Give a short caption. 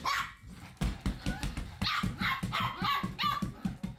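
Small dog barking and yapping again and again, in rapid clusters of sharp barks, at a cordless stick vacuum being pushed at it.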